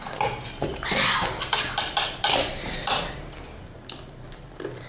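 Scattered clicks and taps of plates on a glass tabletop as noodles are eaten by hand, with short breaths and brief voice sounds in between.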